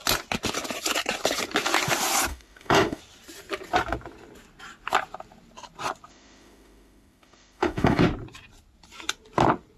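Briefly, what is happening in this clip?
Cardboard pen packaging handled.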